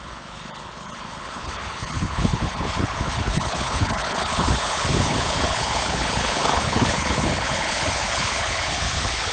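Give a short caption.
A Jet Ranger helicopter flying by, its turbine and rotor noise swelling with a sweeping, phasing whoosh as it passes close.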